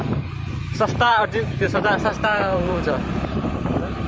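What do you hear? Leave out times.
People talking, with a vehicle engine running steadily underneath.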